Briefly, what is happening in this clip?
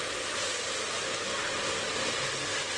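Sliced tomatoes sizzling in hot oil in a steel pot, a loud, steady hiss of frying and steam.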